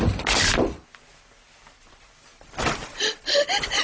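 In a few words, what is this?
breathing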